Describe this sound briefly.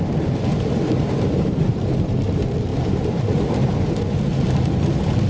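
Heavy rain drumming steadily on a moving car's roof and windscreen, heard from inside the cabin, over the car's low road noise.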